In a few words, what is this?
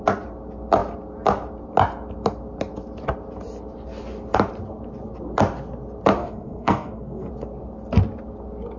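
pop-it toy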